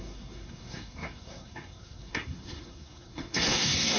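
Light clicks and taps of a bare copper wire coil and a small battery-and-magnet assembly being handled on a table. Near the end, a loud, steady hissing rattle suddenly starts.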